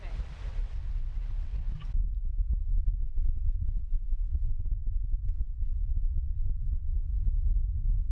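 Wind buffeting the microphone: a loud, uneven low rumble with crackles. A higher hiss over the first two seconds stops abruptly about two seconds in.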